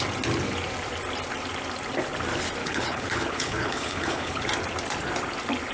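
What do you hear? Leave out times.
Silicone spatula scraping and tapping thick yogurt out of a plastic tub into a pan of simmering chicken gravy, in scattered short clicks, over a steady watery hiss.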